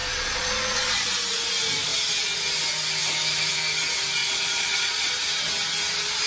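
A power tool cutting steadily on a building site: a loud, even, hissing run of noise with no break.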